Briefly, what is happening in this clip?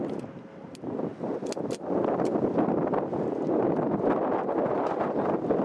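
Wind buffeting the camera microphone.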